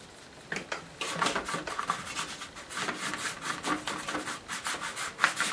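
A watercolour brush rubbing in quick, repeated scrubbing strokes as it works raw sienna paint. The strokes start about half a second in and keep going until just before the end.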